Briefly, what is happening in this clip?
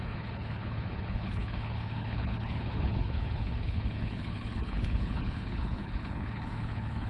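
Engine of a swather converted into a snowblower, running steadily while it works through snow, with a thin steady whine above the engine drone.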